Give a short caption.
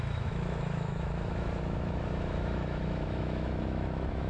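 A vehicle engine running under way, its pitch rising and falling several times as the throttle changes, over a steady low rumble.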